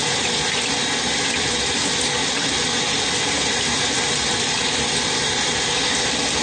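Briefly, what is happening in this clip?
Maytag Centennial top-load washer filling with water: the fill valve opens suddenly and water rushes into the tub.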